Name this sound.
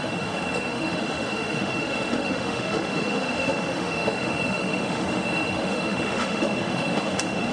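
subway train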